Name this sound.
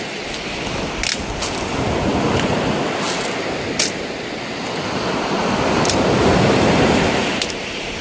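ocean waves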